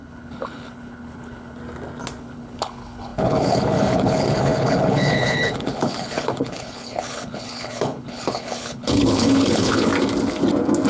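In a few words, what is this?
immersion blender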